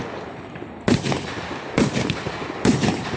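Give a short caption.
Ground-launched fireworks firing shot after shot.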